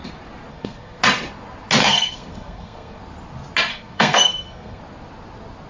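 Xiangqi (Chinese chess) pieces clacked down on the board as a red chariot and then a black chariot are moved: four sharp knocks in two pairs, the pairs about two seconds apart, some with a short ring.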